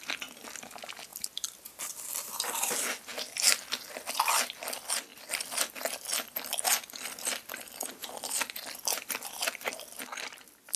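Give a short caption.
Close-up crunching and chewing of BHC Bburinkle cheese balls, fried balls with a crisp seasoned shell.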